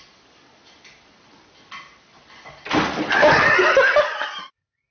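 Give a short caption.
A sudden loud clatter of furniture being knocked over.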